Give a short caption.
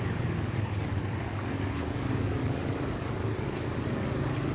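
A motor vehicle's engine running steadily at low revs, over a steady hiss of background noise.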